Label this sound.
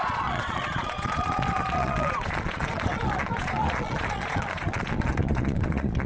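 crowd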